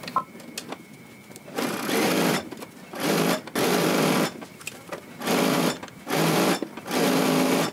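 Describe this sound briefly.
Electric sewing machine stitching a seam through the layers of a swim-trunk waistband.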